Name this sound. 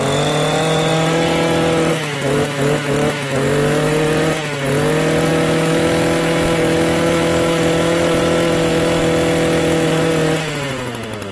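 brush cutter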